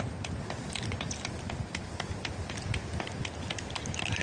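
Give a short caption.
Hands slapping a ball of flatbread dough from palm to palm to flatten it.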